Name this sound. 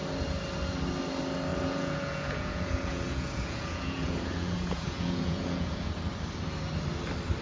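engine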